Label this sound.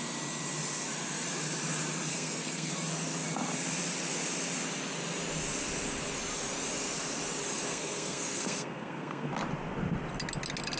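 aerosol spray can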